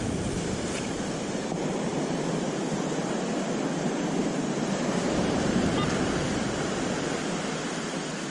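Surf washing up a sandy beach: a steady rush of breaking waves and foaming swash that swells about halfway through and eases toward the end.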